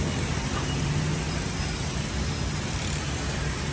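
Steady low rumble of road traffic, even and unbroken, with no distinct knocks or chops standing out.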